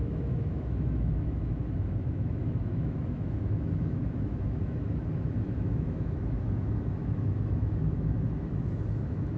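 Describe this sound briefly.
A car driving along the road: a steady low rumble of tyres and engine.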